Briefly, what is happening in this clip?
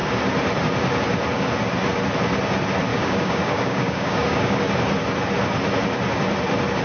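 Steady rush of airflow and engine noise on an airliner's flight deck during approach, with a low, even hum beneath it.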